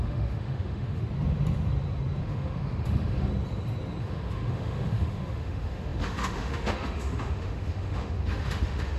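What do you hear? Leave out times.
Low-floor articulated trams running on street rails: a steady low rumble of motors and wheels.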